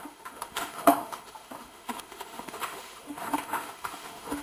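A spoon stirring a pot of cooking rice, knocking against the pot now and then, with the sharpest knock about a second in.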